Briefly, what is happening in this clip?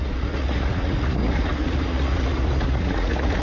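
Wind buffeting the microphone of a mountain bike rider's camera while riding a trail, a steady rush with riding noise underneath.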